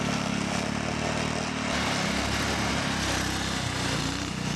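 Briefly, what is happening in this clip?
A mini snowmobile's 200cc engine running as the sled rides through snow, growing louder as it comes close.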